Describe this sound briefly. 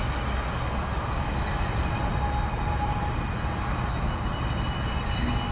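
A train rolling past: a steady low rumble of railcars on the rails, with faint thin high tones above it.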